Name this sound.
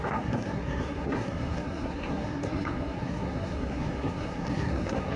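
plastic bag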